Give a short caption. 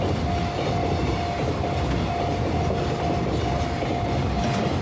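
Recording of a real Japanese container freight train passing a level crossing.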